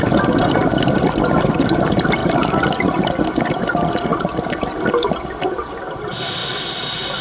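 Underwater scuba breathing: a diver's exhaled bubbles gurgle and crackle from the regulator for about seven seconds, then a steady hiss of an inhalation through the regulator starts near the end.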